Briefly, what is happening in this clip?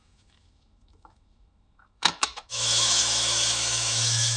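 Bench work on a pocket knife. Light clicking and scraping comes first.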